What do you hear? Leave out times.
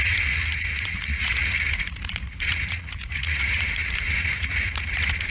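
Strong wind buffeting the camera's microphone at sea, a steady heavy rumble with a constant hiss. Rushing water along the hull and many small crackles of spray hitting the camera housing run through it.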